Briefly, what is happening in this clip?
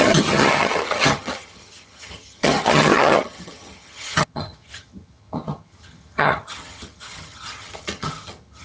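Cement mortar being stirred in a rubber mortar tub with a long-handled tool.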